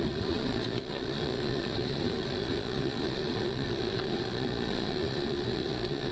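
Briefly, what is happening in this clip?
A steady, loud mechanical drone, like a fan or motor running, that cuts out briefly a few times.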